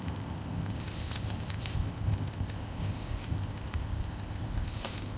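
Wood campfire crackling, with scattered small pops over a steady low rumble.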